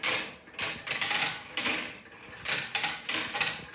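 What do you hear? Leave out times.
Marbles clattering down a tall plastic marble-run kit tower.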